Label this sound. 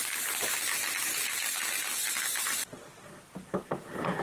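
sandblaster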